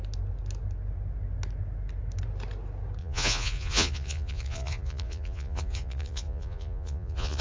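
A thin plastic bag crinkling in a hand as a foam squishy toy is squeezed through it: scattered soft crackles, with a louder cluster about halfway through. A steady low hum runs underneath.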